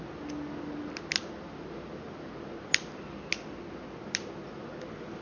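Short sharp clicks and taps of a smartphone's casing as it is turned over and pressed in the hands: a double click about one and a half seconds in, then three single clicks, the loudest about three seconds in.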